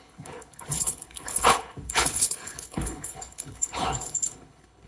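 A Dalmatian and a curly-coated poodle-type dog play-fighting with open mouths: a handful of short, rough dog vocal sounds and scuffles, dying away about four and a half seconds in. It is play mouthing with soft bites, normal play rather than aggression.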